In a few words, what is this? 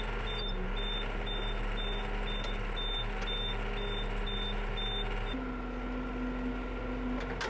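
tractor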